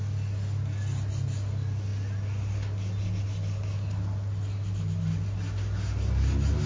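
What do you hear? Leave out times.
Pencil lead scratching in short strokes on drawing paper over a steady low hum.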